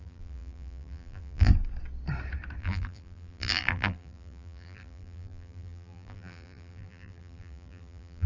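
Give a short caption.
Scattered, irregular keystrokes and clacks on a GammaKay LK67 mechanical keyboard fitted with Feker Panda switches.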